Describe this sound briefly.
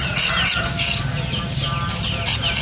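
Chickens clucking and chirping, over short repeated strokes of a knife blade scraping the skin off a boiled pig's tongue on a wooden chopping board.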